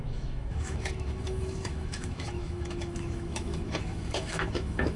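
Light clicks and taps of a tape measure and pencil handled against a ceramic tile while it is measured and marked for cutting, with a few sharper clicks about four to five seconds in.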